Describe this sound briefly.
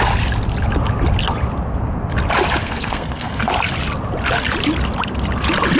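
Water splashing and sloshing beside a kayak as a hooked cutthroat trout thrashes at the surface, in several bursts over a low steady rumble.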